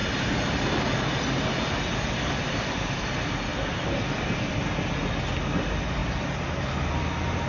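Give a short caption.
Freight train of open steel box wagons rolling past close by: a steady rumble of wheels on the rails.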